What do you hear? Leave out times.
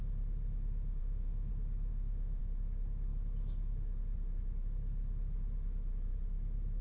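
Turbocharged Honda K20 four-cylinder engine of an Acura RSX Type-S.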